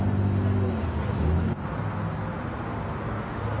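A steady low drone of a running engine, with a hum and background noise; it is slightly weaker from about halfway through.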